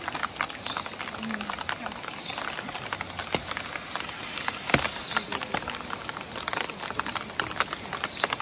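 Rain falling on a pond and the trees around it: a steady patter of many separate drops hitting the water and leaves.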